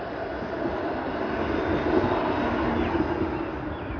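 A low-floor Flexity Outlook streetcar passing close by: a steady electric drone with rolling noise that grows louder toward the middle and eases off near the end as it moves away.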